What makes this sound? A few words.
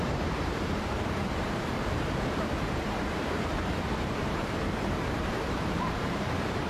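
river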